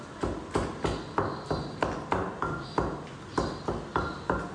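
Long wooden pestle pounding roasted, peeled aubergine in a heavy stone mortar, a steady run of dull thuds about three a second, mashing it to a pulp for baingan ka bharta.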